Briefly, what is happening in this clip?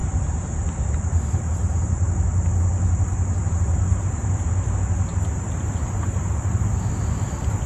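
Steady, high-pitched chorus of insects, such as crickets, over a low background rumble.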